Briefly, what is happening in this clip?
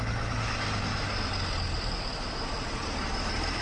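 Three-car diesel railcar train running as it pulls away, its engine drone low and steady.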